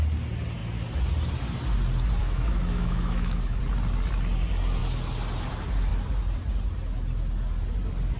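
Seaside ambience: a steady, heavy low rumble under an even wash of sea and wind noise, with no distinct events.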